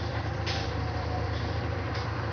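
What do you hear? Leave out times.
Cat M322 wheeled material handler's diesel engine running steadily, with four loud clattering crashes of scrap metal dropped from its lifting magnet while loading a gondola rail car.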